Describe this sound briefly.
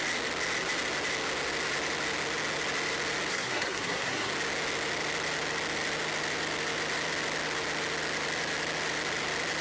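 Super late model dirt race car's V8 engine, heard very loud from a camera mounted on the car.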